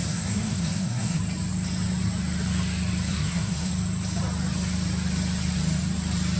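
A steady low mechanical drone, even in level throughout.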